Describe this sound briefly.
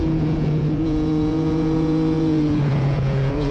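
Triumph 675's inline three-cylinder engine being ridden hard on track. The revs climb and drop through the gears.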